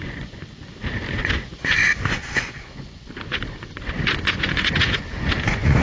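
Irregular footsteps crunching and scraping on a stony mountain path, with the loudest steps about one and a half seconds in.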